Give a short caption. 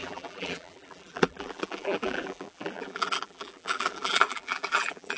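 Rummaging in a pickup truck's fold-down centre console: the lid is lifted and hard plastic and loose items click, scrape and rustle.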